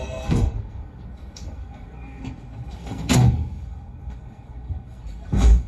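Three dull clunks about two and a half seconds apart aboard a Semboku 9300-series commuter train, the middle one the loudest.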